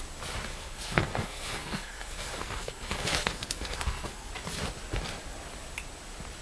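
Irregular footsteps and the crackle of dry twigs and branches being stepped on and pushed through, fairly faint.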